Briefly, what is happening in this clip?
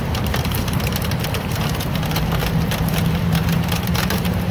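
Steady rain falling, with many single drops ticking and a low hum underneath; one sharp tap stands out late on.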